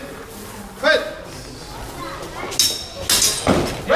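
Swords clashing as two fencers engage: one sharp, ringing clash near the end, then a quick flurry of several more blade strikes.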